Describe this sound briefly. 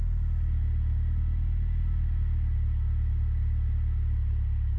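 A thump.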